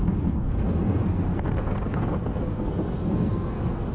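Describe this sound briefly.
Shredder roller coaster car running along its steel track: a loud, continuous rumble of the wheels on the rails, with rushing air buffeting the microphone.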